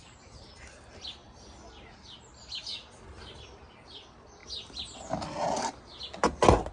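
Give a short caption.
Plastic box lid and latch being handled.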